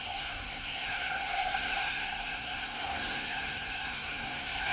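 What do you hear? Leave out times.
Eachine Tyro89 toothpick FPV quadcopter's four brushless motors and propellers whining steadily in flight, the pitch wavering slightly up and down with throttle.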